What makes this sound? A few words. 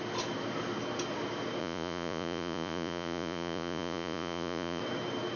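room tone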